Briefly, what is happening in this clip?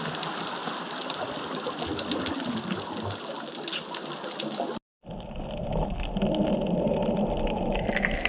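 Underwater ambience: a muffled, even hiss.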